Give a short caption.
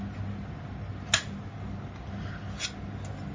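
A few sharp, small clicks and taps as the rice cooker's plastic base and its internal parts are handled.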